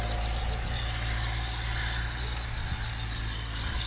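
A fast series of short, high chirps, about five a second, that stops near the end, over a steady low rumble.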